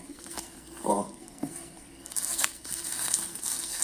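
Plastic bubble wrap crinkling and rustling as it is handled and unwrapped, growing louder and busier from about halfway through.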